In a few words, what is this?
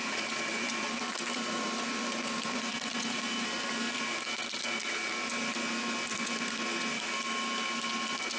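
crab shell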